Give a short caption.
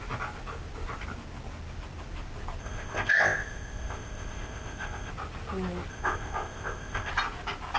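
Belgian Shepherd dog panting in quick breaths.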